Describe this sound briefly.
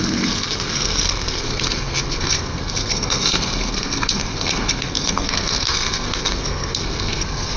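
Thin origami paper crinkling and crackling as hands fold and crease it, in many scattered sharp rustles over a steady low background hiss.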